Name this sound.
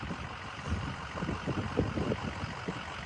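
wind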